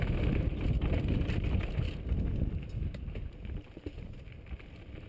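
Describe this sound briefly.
Mountain bike descending a rocky dirt trail at speed: wind on the bike-mounted camera's microphone.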